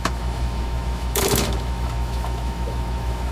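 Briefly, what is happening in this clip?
A boat's freshwater pressure pump switching on and running with a steady low hum, rattling the bulkhead it is screwed to as it repressurizes the water system after the pressure has dropped.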